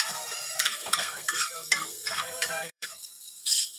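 Metal spatula scraping and stirring eggs on a hot flat griddle, the eggs sizzling, with repeated short scrapes about three a second. The sound cuts out briefly about two and a half seconds in, then one louder scrape follows.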